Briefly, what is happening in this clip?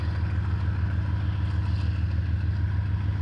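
Two TE33AC diesel-electric locomotives' GEVO-12 diesel engines running under load with a loud, steady low drone as they haul a freight train slowly closer.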